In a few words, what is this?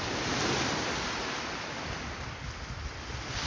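ocean waves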